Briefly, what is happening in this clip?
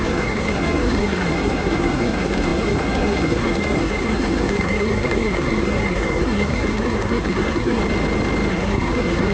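Rice combine harvester engine running steadily under load, with a constant high whine over a low, even drone.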